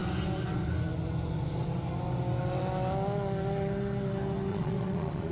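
Mini-truck race engines running hard around a dirt oval. About two seconds in, one engine's pitch rises as it accelerates, then holds steady.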